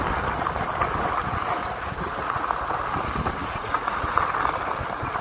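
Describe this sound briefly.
Two-wheel-drive fat-tire e-bike riding on a sandy desert trail.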